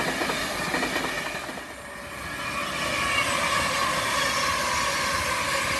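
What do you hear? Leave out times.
A Class 390 Pendolino electric train passes with a rushing noise and a steady whine. After a cut comes the low, steady drone of a Class 221 Super Voyager's underfloor diesel engines as the unit moves slowly through the station.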